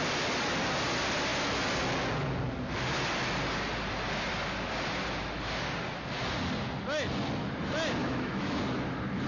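Holden sedan's engine running very loud through its exhaust, the sound echoing around an enclosed concrete car park and overloading the recording.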